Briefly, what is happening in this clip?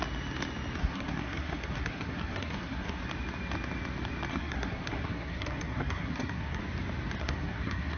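Air escaping from a vinyl inflatable dog as it is pressed down to deflate it: a thin whistle that slowly falls in pitch as the pressure drops, with scattered crackles and creaks from the vinyl.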